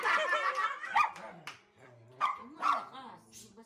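A small dog barking several times in short bursts, among people's voices.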